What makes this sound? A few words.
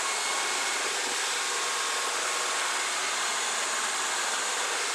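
bandsaw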